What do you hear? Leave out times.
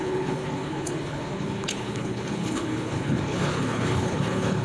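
A motor vehicle's engine running and getting gradually louder as it approaches. A few sharp clinks of a metal fork and spoon against the bowl.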